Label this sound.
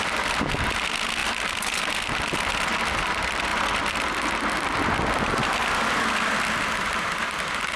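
bicycle ride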